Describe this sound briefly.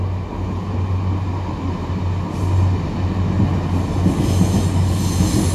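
A train passing out of sight.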